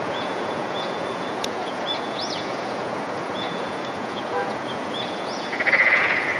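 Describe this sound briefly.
Frogs croaking in short bursts off and on over a quiet pond background.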